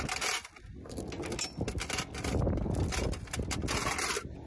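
A 3/8-inch grade 8 steel chain clinking and rattling in quick, uneven clinks as it is fed link by link into a steel 30-cal ammo can and coils up inside.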